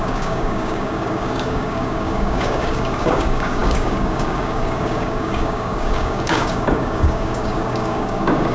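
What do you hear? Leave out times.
Bath water sloshing and dripping in a bathtub as a baby is washed with a washcloth, with a few small splashes.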